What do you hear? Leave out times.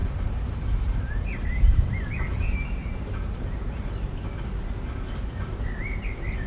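Small birds chirping and trilling in scattered bursts over a steady low rumble of background noise.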